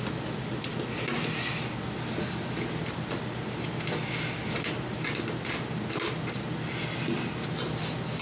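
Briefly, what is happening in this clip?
Sparse light clicks and taps from a laptop's plastic and metal parts being handled as its display hinges are released.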